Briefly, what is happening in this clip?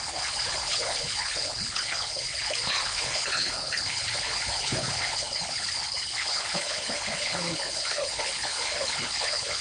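Water trickling and splashing with small clinks of kitchenware, over a steady high-pitched hum.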